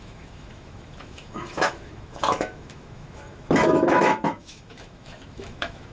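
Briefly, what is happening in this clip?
Cylinder head of an air-cooled VW Beetle flat-four engine being worked by hand off its studs during a teardown: scattered metallic clinks, knocks and scrapes.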